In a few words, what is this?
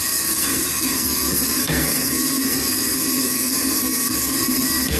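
sink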